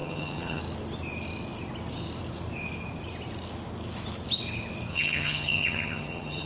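Wild birds calling: a short high note repeated about once a second, and a louder cluster of sharp chirps a little past the middle, over low steady background noise.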